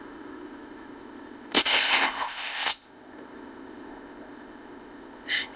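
Flux-core wire-feed welder arcing on the steel loader bucket: one burst of crackling about two seconds in, lasting just over a second, as a hook is tacked on. A short faint tick follows near the end.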